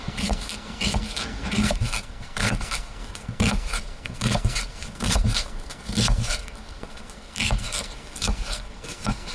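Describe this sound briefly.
Kitchen knife cutting through peeled onions on a thick round wooden chopping board.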